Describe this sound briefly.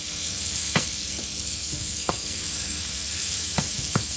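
Grated carrot, onion and leek sizzling as they sauté in olive oil in a frying pan, with a steady hiss. A wooden spoon stirs the vegetables and knocks sharply against the pan several times.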